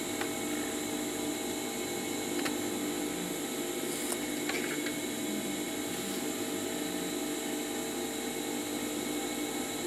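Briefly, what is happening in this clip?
A steady mechanical hum under scattered sharp clicks and taps from a plastic sheet being cut with scissors and worked with a plastic set square and marker.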